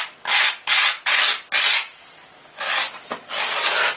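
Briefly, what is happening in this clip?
Sheet of skateboard grip tape being rubbed and scraped down onto the deck by hand, a long series of rasping strokes of the gritty surface.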